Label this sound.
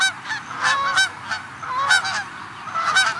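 geese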